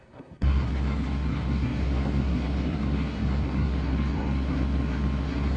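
A machine's steady low hum with a hiss over it, starting abruptly about half a second in and holding level until it cuts off.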